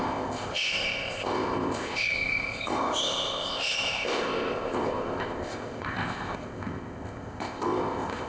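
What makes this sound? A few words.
tennis ball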